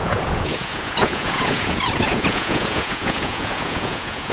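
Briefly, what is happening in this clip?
Surf washing onto a sandy beach, mixed with wind buffeting the microphone.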